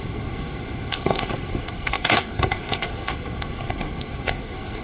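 Small plastic clicks and taps of handling a Kodak PlaySport Zx3 camcorder and pushing a cable plug into its port, with the sharpest click about two seconds in and another near the end.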